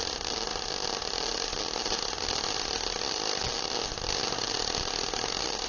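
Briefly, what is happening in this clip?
MIG welding arc from a Weldinger MEW 201 SYN ECO multiprocess inverter welder running solid wire with shielding gas, laying a bead on steel.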